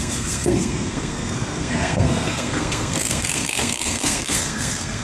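Hand trigger spray bottle squirting clay-bar lubricant onto car paint: about six quick squirts in a row, starting about three seconds in. A soft thump comes a little under a second in.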